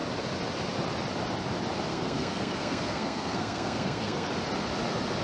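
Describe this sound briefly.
Steady rush of water released from the dam, pouring down its face and crashing below.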